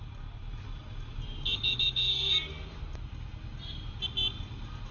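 A motorcycle engine and wind rumble steadily under way. A vehicle horn sounds for about a second, about two seconds in, then gives two short toots near four seconds in.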